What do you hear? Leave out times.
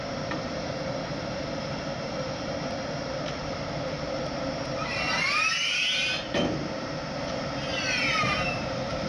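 ÖBB Class 1116 Taurus electric locomotive standing with a steady machinery hum.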